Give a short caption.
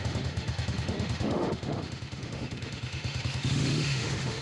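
1961 Norton Navigator's 350 cc parallel-twin engine running.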